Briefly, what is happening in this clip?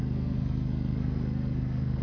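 Honda RC51 SP2's 1000cc V-twin engine running steadily at an even cruising speed while riding, with no revving or gear changes.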